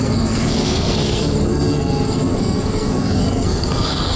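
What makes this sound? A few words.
insects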